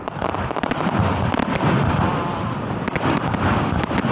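Aerial firework shells bursting: a rapid series of sharp bangs and pops, bunched most thickly about a second in and again around three seconds in.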